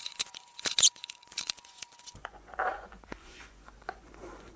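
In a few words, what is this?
adhesive tape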